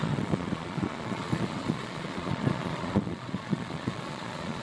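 Road and wind noise of a moving car, heard from inside as it drives along, with irregular low thumps and knocks several times a second.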